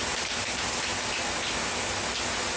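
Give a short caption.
Aerosol can of spray adhesive hissing steadily as it is sprayed onto a board.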